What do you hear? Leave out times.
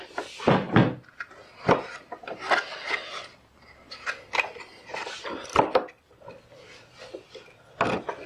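Irregular scraping, rubbing and clicking as a push mower's front axle is worked by hand into its 3D-printed plastic bracket, with short knocks in between.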